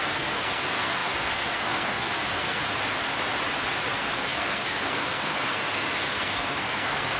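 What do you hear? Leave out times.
A steady, even hiss that does not change, with no distinct sounds in it.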